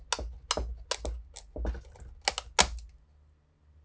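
Sharp wooden clicks and knocks, about a dozen at uneven spacing, as a broken piece of an old wooden case is handled; they stop about three seconds in.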